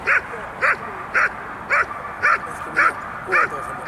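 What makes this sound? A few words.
dog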